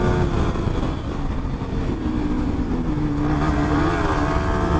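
Yamaha R15 V3's 155 cc single-cylinder engine running at road speed, heard from the rider's seat over wind and road noise. The engine note holds fairly steady, with a brief waver in pitch about four seconds in.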